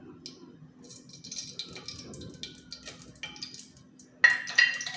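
Ghee melting in hot oil in an aluminium pressure cooker, with faint scattered crackles, then a ringing metal clank a little over four seconds in.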